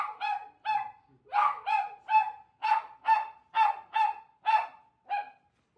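A dog barking rapidly and excitedly, a quick string of high, sharp barks at about three a second.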